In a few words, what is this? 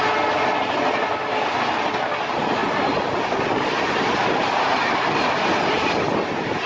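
passing train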